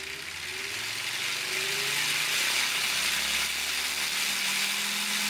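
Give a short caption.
1:5-scale LEGO Honda B18C model engine with diecast metal pistons, turned by an electric motor.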